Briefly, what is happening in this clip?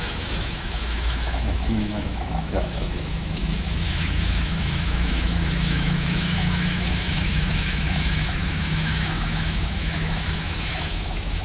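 Water running steadily from a salon shampoo-basin hand sprayer onto wet hair and into the basin, a continuous hiss, as freshly dyed black hair is rinsed.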